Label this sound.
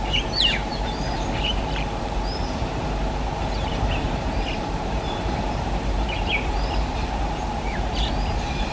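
birds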